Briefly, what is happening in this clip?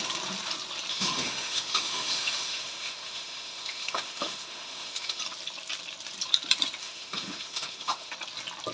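Eggs frying in hot oil in a stainless steel wok, sizzling and crackling, with a metal spatula scraping and clicking against the pan as they are stirred.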